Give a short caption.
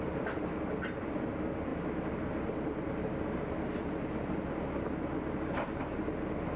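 Cummins ISL inline-six diesel engine of a Gillig Phantom transit bus idling steadily, with a few faint clicks along the way.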